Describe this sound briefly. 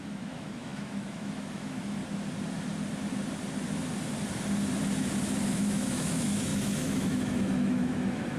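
ÖBB class 1144 electric locomotive approaching with a freight train.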